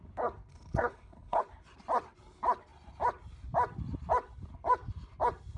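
A German Shepherd on a leash barks steadily at the decoy during protection (bitework) training. The barks are evenly spaced, about two a second.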